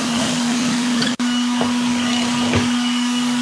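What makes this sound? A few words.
electric motor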